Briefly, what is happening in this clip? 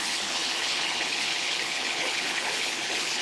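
Chopped bacon sizzling in hot bacon grease in a cast-iron skillet, a steady frying hiss, with a few sharp clicks of tongs against the pan as the pieces are turned.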